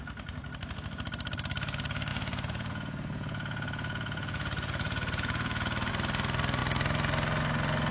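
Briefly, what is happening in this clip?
Single-cylinder diesel engine of a Kubota ZT-140 two-wheel walking tractor chugging steadily as it pulls a loaded trailer.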